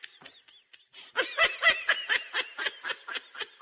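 A person laughing in a quick run of breathy giggles, fainter at first, loudest a little over a second in, then trailing off toward the end.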